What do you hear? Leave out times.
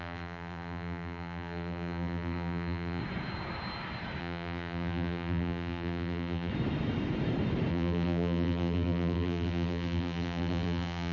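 Jet airliner engines at takeoff thrust, one aircraft after another (a large twin-jet, a four-engined KLM Boeing 747-400, a KLM Boeing 737): a continuous deep rumble.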